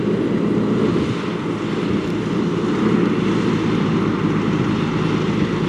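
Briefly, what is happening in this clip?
2014 John Deere S650 combine running steadily while harvesting corn, its engine and machinery making a continuous drone.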